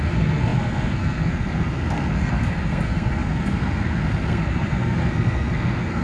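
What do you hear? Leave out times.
A 313 series electric multiple unit running at speed, heard from the cab: a steady rumble of wheels on rail with a faint steady whine.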